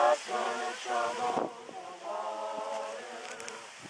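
Church choir singing a cappella: two sung phrases with a short break about halfway through.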